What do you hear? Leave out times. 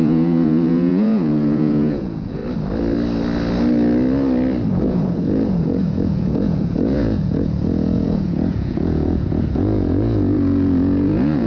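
Motocross dirt bike engine being ridden hard. Its pitch climbs and falls over and over as the throttle is opened and closed.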